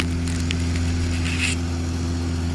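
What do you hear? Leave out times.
Steady drone of a turboprop airliner's propellers and engines heard inside the cabin.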